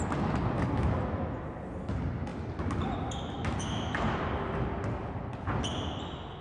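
A basketball being dribbled and bounced on a hall floor during play, sharp repeated bounces, with short high squeaks of sneakers on the court at several points.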